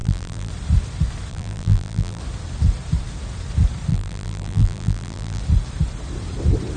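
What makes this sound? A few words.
heartbeat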